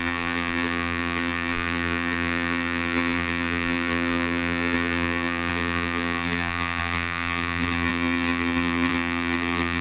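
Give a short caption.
Motorcycle engine running under way as it is ridden.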